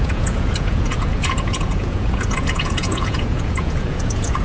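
Engine oil draining fast from the open sump drain hole and splattering into a drain pan, a steady pour with many small drips.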